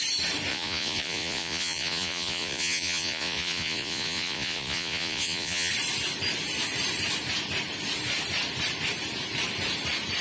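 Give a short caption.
Indian Railways freight train of open-top steel wagons rolling past close by: a steady rush of wheel and rail noise with a dense run of rapid clicks from the wheels.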